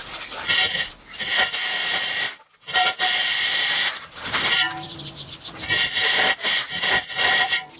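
Electric drill driving a diamond core bit through brick masonry, a loud grinding whine with a steady pitched note in it. It runs in bursts, stopping and starting several times, with a short break about two and a half seconds in.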